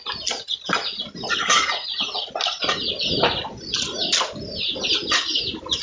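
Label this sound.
chicken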